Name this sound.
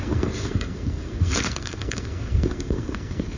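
plastic bag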